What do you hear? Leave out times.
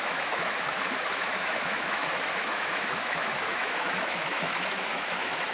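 Shallow spring-fed stream running over rocks: a steady, even rush of water.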